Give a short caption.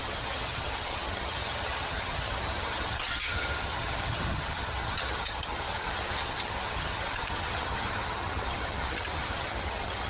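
Custom Kral Puncher NP-02 .177 pre-charged pneumatic air rifle being shot and worked.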